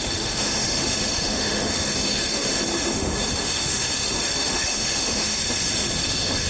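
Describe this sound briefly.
Passenger train of LHB coaches running through a curve, heard from an open coach doorway. The wheels rumble steadily on the rails under a continuous high squeal of wheel flanges against the curved track.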